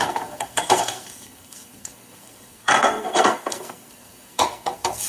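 Kitchenware being handled while a food processor bowl is loaded: garlic cloves and herbs dropped into the plastic bowl and glass prep bowls knocking and clinking on the counter. There are a few separate clatters: at the start, about half a second in, about two and a half seconds in, and near the end.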